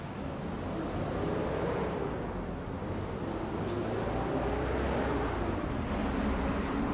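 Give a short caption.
Street traffic rumble.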